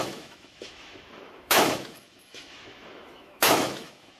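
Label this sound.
rifle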